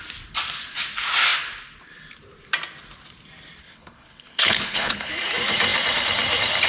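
Cordless power tool running for about three seconds, starting near the end, spinning out an 18 mm front ball-joint bolt that has already been broken loose by hand. It runs with a steady high whine, and a few light knocks of handling come before it.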